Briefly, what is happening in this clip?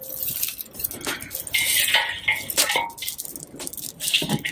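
Dry twigs crackling and popping as they burn in a metal firepit, with rustling and snapping as more dry sticks are piled on, and knocks of wood against the metal bowl.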